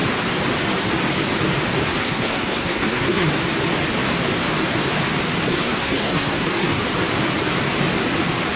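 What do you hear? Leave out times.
Steady, unbroken high-pitched insect chorus over an even background hiss.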